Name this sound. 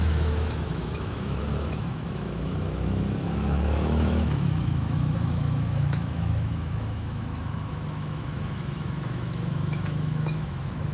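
hum and bottles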